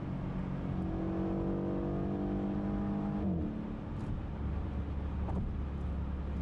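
Mercedes E63 AMG's 5.5-litre twin-turbo V8, heard from inside the cabin, pulling under acceleration with its revs climbing slowly. About halfway through the pitch drops sharply as the gearbox shifts up, and the engine settles into a deep, low drone.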